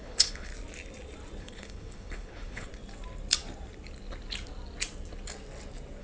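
Close-up eating of crispy fried chicken: chewing, with sharp crunches and crackles of the breaded coating as it is bitten and torn apart by hand. The loudest crunches come about half a second in and about three and a half seconds in.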